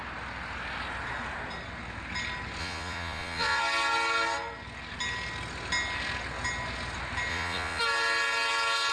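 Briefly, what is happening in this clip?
Locomotive air horn blowing four blasts, long, long, short, long, the standard signal for a grade crossing, over the steady rumble of the train rolling past.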